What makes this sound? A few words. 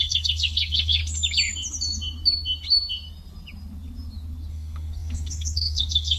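black kite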